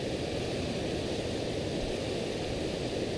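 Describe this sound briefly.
Loud, steady roar of water pouring over a dam spillway.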